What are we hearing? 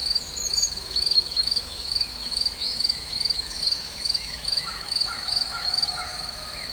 Soundscapes > Nature
Grillons Chateau Matin
Crickets (or more generally orthoptera) in the morning in the village of Chateau, Bourgogne, France. Birds in the background (among them, blackbirds, black redstart, blackcap, chaffinch, pigeons, a rooster). Some light sounds of nearby sheep. Passing car, a plane, some light wind. 2xEM272 electret mics in ~1m AB stereo.
crickets, insects, orthoptera, morning, field-recording, dawn